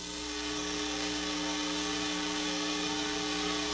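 Steady electrical mains hum on the audio feed: a stack of even, unchanging tones that comes up slightly in the first second and then holds.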